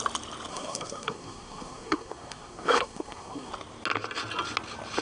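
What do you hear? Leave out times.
Scattered light clicks and knocks from handling a fishing rod, line and jig in a small boat, over faint water and wind noise.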